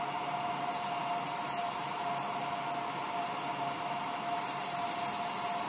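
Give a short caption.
ComMarker Omni 1 UV galvo laser engraver running a marking job.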